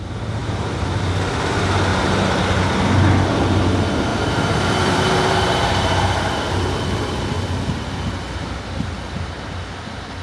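Class 150 diesel multiple unit running past below and pulling away: a low diesel engine drone with rail and wheel rumble that builds about half a second in, is loudest in the middle, then fades toward the end.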